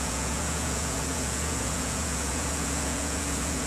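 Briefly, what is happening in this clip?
A 2013 Freightliner 108SD Vactor vacuum truck's diesel engine running steadily while the hydraulic boom lifts the suction hose.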